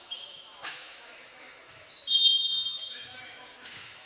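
A referee's whistle sounds about two seconds in, one long blast that fades away in the hall, the signal for the server to serve. Before and after it, a volleyball bounces on the hardwood floor, once about a second in and again near the end.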